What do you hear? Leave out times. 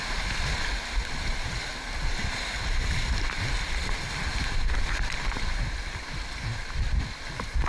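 River water sloshing around an Aire Tomcat Solo inflatable kayak under way, with wind rumbling on the microphone.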